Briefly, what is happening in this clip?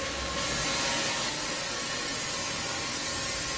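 Steady hiss of machinery running in a workshop, with faint steady hums underneath.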